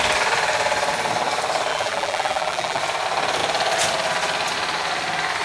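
Machinery running steadily in the background, a fast, even mechanical rattle with no pauses.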